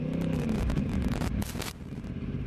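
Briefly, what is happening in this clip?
Sport motorcycle engine running at low road speed, its revs rising and falling several times with the throttle.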